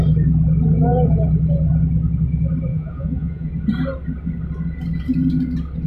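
Steady low rumble and engine hum heard from inside a slowly moving vehicle, easing off and getting quieter about halfway through, with faint voices and a few light clicks.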